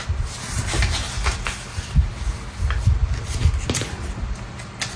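Paper being handled and shifted on a tabletop: soft rustling with scattered light taps and clicks.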